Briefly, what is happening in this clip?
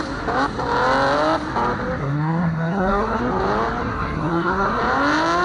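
A car engine revved hard over and over.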